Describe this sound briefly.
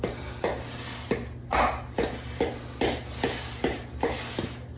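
Cooked spaghetti being chopped in a bowl with the edge of a spatula.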